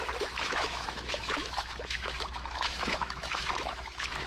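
Footsteps squelching and splashing through waterlogged mud, grass and shallow water, several irregular steps a second.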